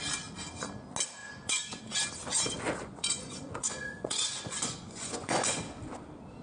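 Steel training swords and bucklers clashing in a fast sword-and-buckler sparring exchange: a quick run of a dozen or so sharp metallic clanks with a brief ring after each, stopping about six seconds in.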